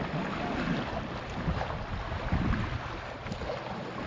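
Small river waves lapping and splashing against shoreline rocks, with wind buffeting the microphone.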